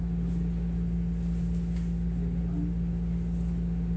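Steady low hum of a running window-type air conditioner, with a few faint soft ticks over it.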